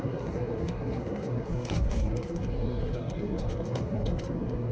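Small metallic clicks and scrapes as a new perforated bypass oil filter element is lowered into its metal canister and its cap pressed down by hand. The loudest rattle comes about two seconds in, with more light clicks after.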